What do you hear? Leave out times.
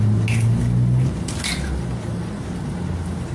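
Eggs cracked one after another against a glass mixing bowl of chocolate batter.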